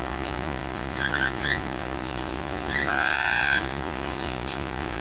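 Rainbow lorikeets calling: a few faint short high chirps about a second in, then one short harsh squawk about three seconds in, over a low steady background noise.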